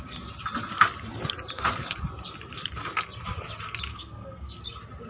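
Small birds chirping, with a faint steady tone and a few sharp clicks, the loudest about a second in.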